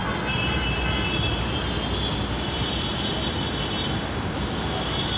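Steady outdoor background rumble, with a high thin whine that comes in about half a second in, fades, and returns near the end.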